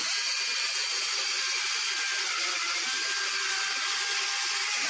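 Husqvarna 536LiXP battery chainsaw running at full speed, its chain cutting through a log with a steady hiss. The cut stops about five seconds in.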